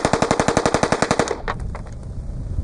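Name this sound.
submachine gun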